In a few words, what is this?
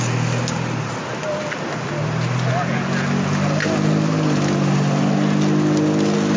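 vehicle engine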